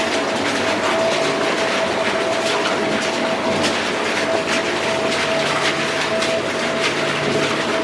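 Steady mechanical din inside an underground emerald mine tunnel, with a constant whine over a low hum and scattered ticks and knocks; it starts abruptly just after the start.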